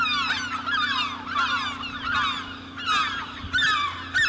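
A flock of birds calling, many short downward-sliding calls overlapping one another over a steady low hum.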